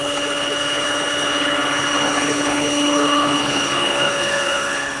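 Nitro-engined radio-controlled model helicopters in flight overhead, giving a steady engine-and-rotor whine at an even pitch that swells a little just past the middle.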